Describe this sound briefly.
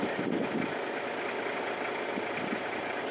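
A safari vehicle's engine idling steadily, with a few short dull thumps scattered through.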